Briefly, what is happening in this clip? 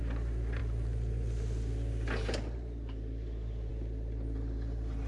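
Mini excavator's diesel engine running steadily with a deep hum.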